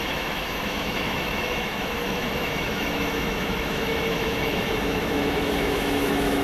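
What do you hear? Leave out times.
A train running on the line, getting gradually louder as it comes closer.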